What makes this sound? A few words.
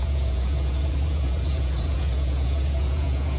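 rumble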